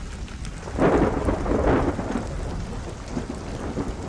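Steady rain falling, with a roll of thunder that swells about a second in and fades over the next second or so.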